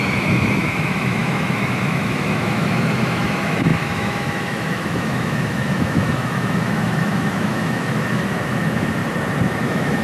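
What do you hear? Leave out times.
Jet engines of taxiing airliners at low power: a steady high whine over a low rumble.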